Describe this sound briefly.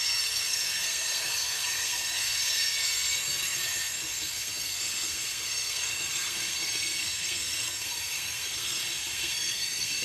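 Loaded rock train of hopper cars rolling past close by.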